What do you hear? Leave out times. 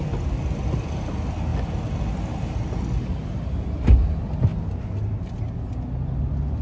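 Steady low rumble of parking-lot traffic.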